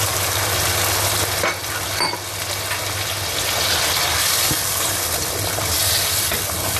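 Palak paneer gravy sizzling and bubbling in a hot pan as water is poured into it, with two sharp clicks a little after one and a half seconds in.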